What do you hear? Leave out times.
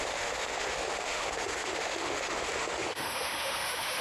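Shallow river water running over rocks and gravel: a steady rush of flowing water.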